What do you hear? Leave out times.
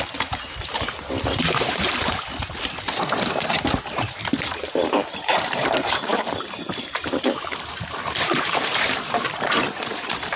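Live catfish thrashing in a net in a basin of water as hands grab at them: irregular sloshing and splashing with sharp wet slaps, in uneven bursts with a couple of quieter lulls.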